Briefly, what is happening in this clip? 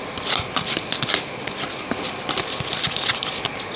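Trading cards being handled and sleeved: irregular sliding, scraping and crinkling of card stock and a plastic card sleeve, coming in short bursts with quieter gaps.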